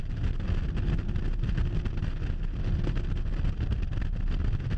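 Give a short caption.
Car at speed, heard through a camera mounted on the outside of the body: a loud, steady low rumble of wind buffeting the microphone mixed with engine and road noise.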